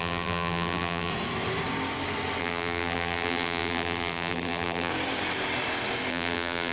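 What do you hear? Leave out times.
Minneapolis-Moline unlimited super stock pulling tractor's turbocharged diesel engine running flat out under load as it drags a weight-transfer sled.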